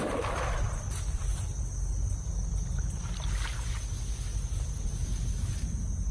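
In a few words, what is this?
cast net splash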